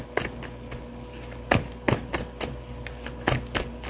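A deck of tarot cards being shuffled by hand: a faint, irregular run of short card taps and snaps.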